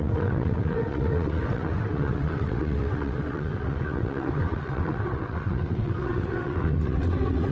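Riding an e-bike: wind rushing over the microphone and rolling road noise make a steady low rumble, with a faint steady whine that is strongest at the start and again near the end.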